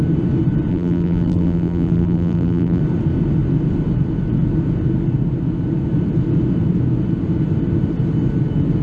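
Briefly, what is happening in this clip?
Cabin noise inside a Boeing 737-800 in flight: a steady low roar of airflow and CFM56-7B engines, with a faint steady hum above it.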